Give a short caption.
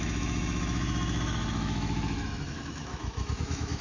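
Tractor engine running steadily.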